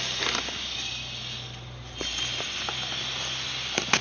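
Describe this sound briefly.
Cardboard box flaps rustling and scraping as a delivery box is opened by hand.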